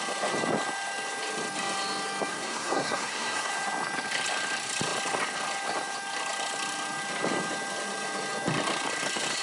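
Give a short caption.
Burt wood lathe running with a turning tool cutting the spinning blank: a steady rough scraping noise from the cut.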